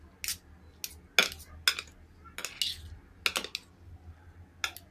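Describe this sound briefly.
Metal spoons clinking and scraping against a dish while stirring macaroni salad.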